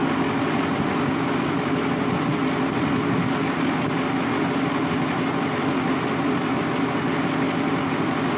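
Yard tractor's engine running steadily.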